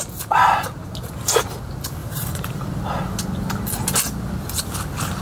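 A man chewing a mouthful of wild honeycomb, with irregular wet mouth clicks and smacks as he licks his fingers.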